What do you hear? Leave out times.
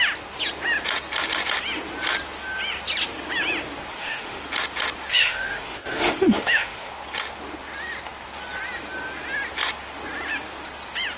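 Flock of white-fronted bee-eaters dust-bathing, giving many short chirping calls, with frequent sharp clicks and brief wing flutters.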